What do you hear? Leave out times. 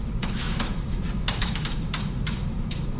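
Pen tapping dots onto a drawing surface and drawing short strokes by hand: an irregular run of sharp taps with a few brief scratchy strokes, over a steady low room hum.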